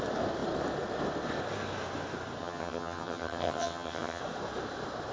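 Motorcycle riding along a street: steady wind rush over the microphone with the engine's low hum underneath.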